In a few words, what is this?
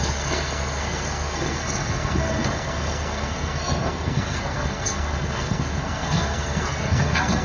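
excavator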